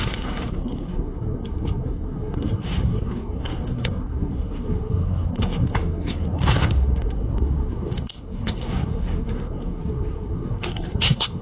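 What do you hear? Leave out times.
Crinkling and rustling of foil wrap and a plastic bag as takeaway food is handled, with scattered clicks and a few louder spells of crackling.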